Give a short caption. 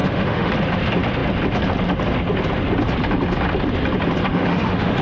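Wooden roller coaster train, a Great Coasters International train, running along the wooden track with a loud, steady rumble.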